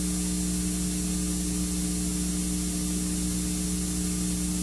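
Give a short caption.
Steady electrical mains hum with a faint hiss, unchanging throughout, and no programme sound.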